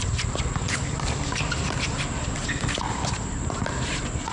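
Pickleball rally: paddles striking a hollow plastic pickleball, a string of sharp pops about a second apart, two in quick succession near the end, over a steady low rumble.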